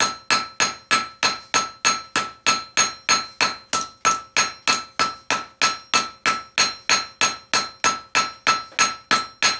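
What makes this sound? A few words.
hammer on anvil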